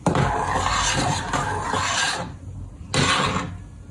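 Metal spoon scraping and rubbing around the bottom of a stainless steel pot as heating milk is stirred to keep it from sticking, with a sharp clink of spoon on pot near the start and another about three seconds in.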